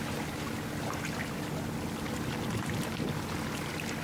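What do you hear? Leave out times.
Low, steady drone of a ship's engine under a background hiss, with occasional small clicks.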